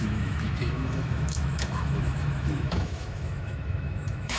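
Kitchen sounds over a low steady hum: a few light clicks, a single knock about three seconds in like a cupboard or door, then a tap turned on near the end, water rushing out.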